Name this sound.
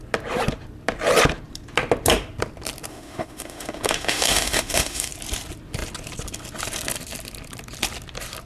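shrink wrap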